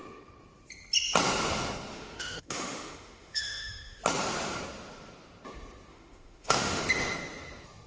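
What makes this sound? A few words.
badminton racket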